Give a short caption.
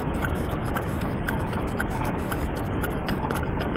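Live steam model engines running: a faint steady hiss with light, irregular ticking.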